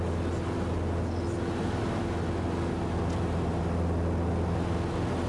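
Light aircraft's engine and propeller droning steadily in cruise, heard from inside the cabin: a constant low hum.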